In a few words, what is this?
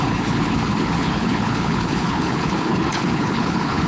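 backhoe loader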